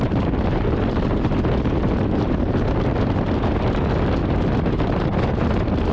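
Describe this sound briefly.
Steady wind rushing over the microphone of a motorcycle cruising at an even speed, with the bike's engine and its tyres on the wet road underneath.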